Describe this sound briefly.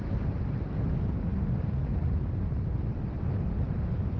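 Wind buffeting the microphone.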